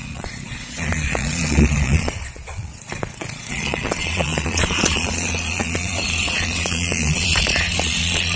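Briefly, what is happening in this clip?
GY6 single-cylinder four-stroke scooter engine in an off-road buggy, heard at a distance as the buggy climbs.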